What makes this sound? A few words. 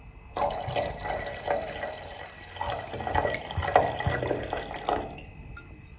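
wine pouring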